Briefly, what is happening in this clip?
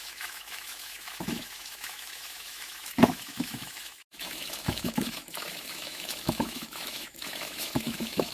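Running, trickling water with frequent sharp knocks and clatters over it, as of things being handled and washed in the water.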